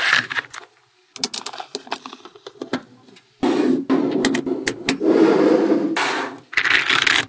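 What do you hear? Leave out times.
Small neodymium magnetic balls clicking and snapping together as strips of them are laid into place, with stretches of rattling and scraping as the balls roll and slide over a hard tabletop. The clicks are sharp and come in quick runs.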